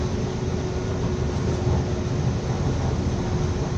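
Moving train heard from inside the carriage: a steady rumble of the wheels running on the rails, with a constant hum under it. There is a short light knock near the end.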